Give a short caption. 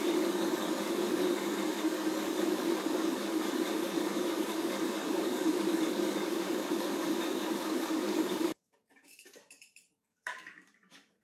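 Countertop blender with a stainless steel jar blending a liquid seasoning sauce.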